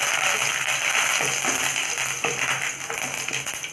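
Mustard seeds spluttering and curry leaves sizzling in hot oil in a stainless steel kadai, stirred with a wooden spatula, with many small pops and clicks. The crackling dies down steadily as the seeds finish popping.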